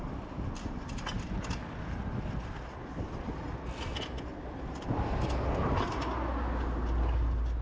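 Wind rushing over a handlebar-mounted camera's microphone, with road and tyre noise, as a mountain bike is ridden along a street. There are a few brief rattles, and the low wind rumble grows louder about five seconds in.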